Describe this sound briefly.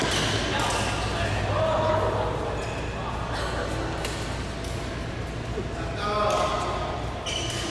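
Badminton rackets striking a shuttlecock: sharp cracks at irregular intervals, echoing in a large hall, with people's voices around them.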